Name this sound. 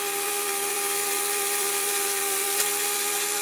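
pipe beveller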